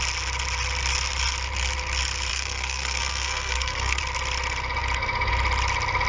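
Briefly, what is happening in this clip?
Go-kart's small engine running while driving on snow. A strong low rumble of wind on the helmet-camera microphone runs underneath.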